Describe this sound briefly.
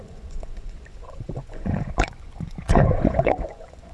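Muffled underwater sound heard through a waterproof camera as a diver swims with fins: a steady dull wash of moving water, broken by irregular sharp clicks and knocks.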